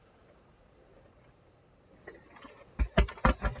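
A faint fabric rustle, then about three seconds in a quick cluster of sharp clicks and knocks as a steam iron is lifted off a pressing mat and set down after pressing a fabric strip.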